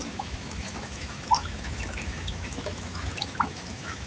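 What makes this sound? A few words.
falling water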